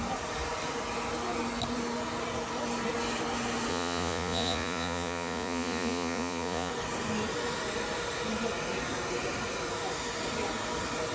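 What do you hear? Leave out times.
Handheld hair dryer running steadily, a continuous even whir with a low hum.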